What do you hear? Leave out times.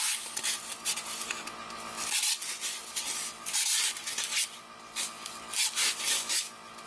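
A thin wooden skewer pushed and twisted through the bottom of a white foam cup to punch drainage holes.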